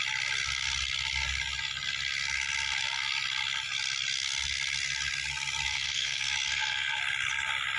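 Ford tractor's engine running steadily at a distance as it tills a field, under a steady hiss.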